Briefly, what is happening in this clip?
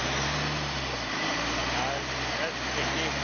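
Mitsubishi Triton ute's engine brought up to raised revs under load as it tries to drive forward on a muddy climb.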